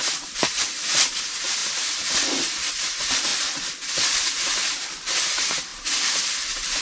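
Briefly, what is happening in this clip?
Plastic bag rustling and crinkling as it is unwrapped by hand, in uneven spurts with a few sharp crackles.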